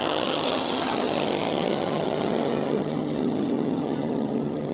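Jet noise from the Red Arrows' nine BAE Hawk jets flying past in close formation. A high hiss fades over the first couple of seconds, leaving a deeper, steady rumble as the formation goes by.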